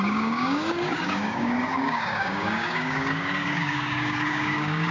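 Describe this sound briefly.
Several drift cars sliding sideways under power: engines revving up and down over and over, with continuous tyre squeal.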